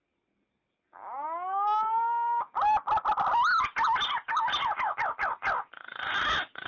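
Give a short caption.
Green pigeon (punai) calling.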